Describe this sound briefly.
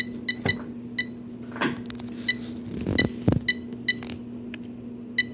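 AeroGarden ULTRA LED control panel beeping by itself: about two dozen short beeps at one pitch, coming singly and in quick irregular clusters, over a steady low hum. The beeping is a symptom of its malfunctioning control computer.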